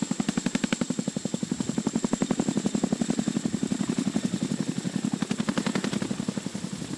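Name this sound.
helicopter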